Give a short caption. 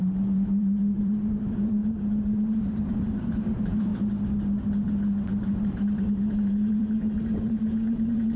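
Lamborghini engine cruising at low speed in city traffic, a steady drone that rises slowly in pitch.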